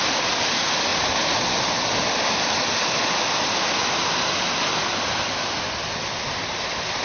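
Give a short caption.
Lake waves breaking and washing over shoreline rocks.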